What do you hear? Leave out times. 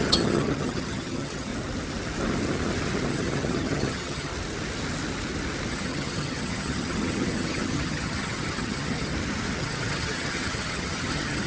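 Gas canister stove burning under a stainless mug of coffee grounds at a rolling boil: steady burner hiss with bubbling water.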